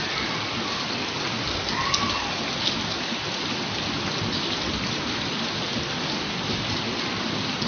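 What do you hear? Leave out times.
Steady heavy rain, with scattered drops ticking sharply on the glass window louvres.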